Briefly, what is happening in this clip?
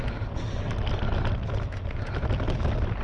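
Wind rumbling on a GoPro action camera's microphone during a mountain-bike ride over rough desert dirt, with frequent small clicks and rattles from the bike and tyres.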